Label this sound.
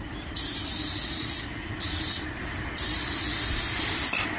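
spray can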